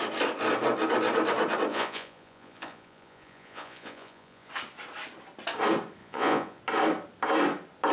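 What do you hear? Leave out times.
Hand file rasping back and forth across a wooden patch in a crown molding, trimming it flush.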